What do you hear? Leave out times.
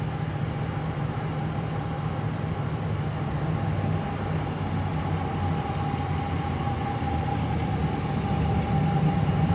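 A pickup truck's engine idling steadily, with a steady whine over its low hum.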